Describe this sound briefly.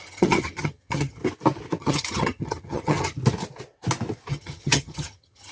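Cardboard box flaps being opened by hand and the plastic bag around a kettle inside being handled: irregular rustling and crinkling with scrapes and small knocks.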